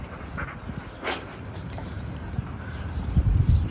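A dog and a person moving about on wood-chip mulch: soft footfalls and a brief rustle a little over a second in, with a cluster of heavier thumps about three and a half seconds in.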